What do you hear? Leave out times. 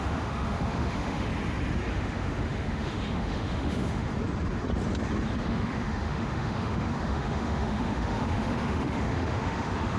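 Street traffic: a steady hum of passing vehicles.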